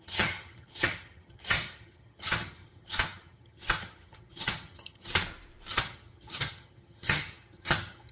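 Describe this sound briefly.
Chef's knife slicing raw carrots into thin rounds and tapping down on a plastic cutting board.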